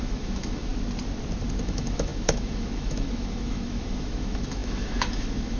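Sparse, irregular clicks of a computer mouse and keyboard as CAD software is operated, over a steady low hum.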